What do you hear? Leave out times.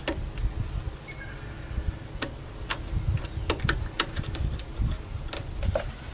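Irregular light clicks and taps of hands working at the engine's coolant hoses and fittings, over a low rumble.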